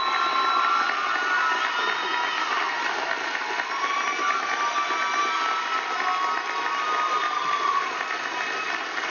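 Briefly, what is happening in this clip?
A large audience applauding at length.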